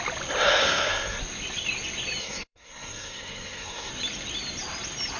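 Shallow river flowing with a steady rush of water, with small birds chirping now and then. The sound cuts out briefly about halfway through.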